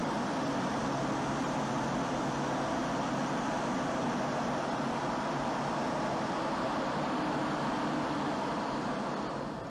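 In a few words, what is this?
car crash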